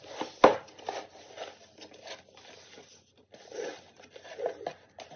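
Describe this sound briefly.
Paper gift packaging being handled and opened: cardboard and ribbon rustling.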